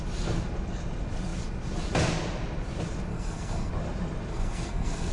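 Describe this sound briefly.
Sewer inspection camera rig being fed down a 6-inch main line, with a steady low rumble in the background.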